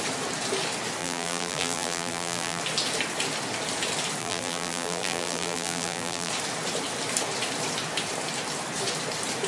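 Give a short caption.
Steady rain falling on an empty street, a constant wash of rain with many distinct drops ticking close by.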